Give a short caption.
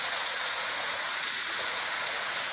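Small waterfall, thin streams of water falling down a rock face and splashing into a pool: a steady hiss of falling water.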